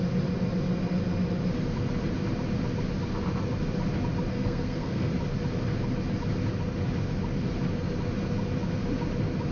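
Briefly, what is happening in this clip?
John Deere combine harvester running steadily while cutting soybeans, heard from inside the cab as a constant low drone.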